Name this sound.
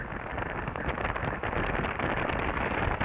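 wind noise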